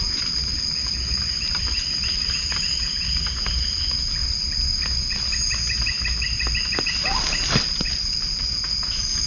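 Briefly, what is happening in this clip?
Night insect chorus of crickets: a steady high-pitched shrilling.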